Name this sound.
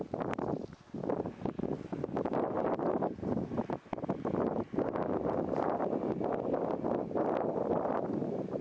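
wind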